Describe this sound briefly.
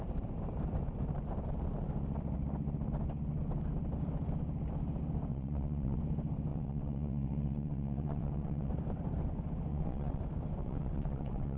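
Motorcycle engine running at road speed, heard from a camera on the bike's fairing, with wind rushing over the microphone.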